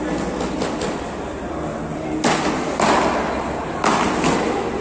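Beach tennis paddles striking the ball in a quick volley exchange: three sharp pops about half a second to a second apart, then a fainter fourth, each echoing in a large hall.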